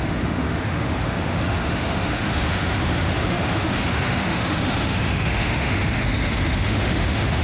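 Electric REM light-metro train running along an elevated viaduct: an even rushing noise with no squeal or pitched whine, growing a little louder from about one and a half seconds in. Tyre hiss from traffic on wet pavement blends with it.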